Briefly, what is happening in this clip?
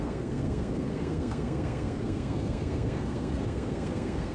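Steady wind noise on the microphone over the wash of small surf waves breaking in the shallows.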